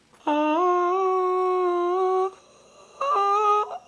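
A man's voice singing or humming one long held note for about two seconds, then a shorter second note near the end, as the backpack's main compartment is swung open.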